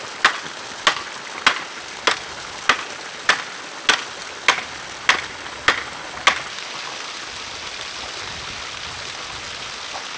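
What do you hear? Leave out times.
A hand-held stone knocking on the top of a bamboo stake to drive it into the ground.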